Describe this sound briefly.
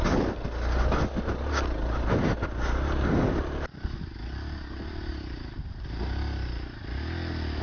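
Hero Xpulse 200's single-cylinder engine labouring up a steep rocky trail, with clattering and scraping of the bike over rocks.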